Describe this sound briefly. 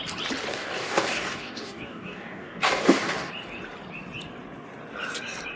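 Swimming pool water lapping and trickling, with small birds chirping now and then.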